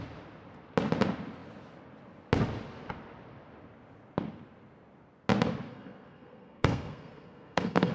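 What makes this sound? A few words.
fireworks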